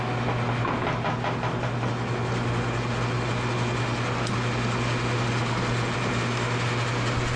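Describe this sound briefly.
Electric copper wire stripping machine running with a steady motor hum, with a few scattered knocks and clatter.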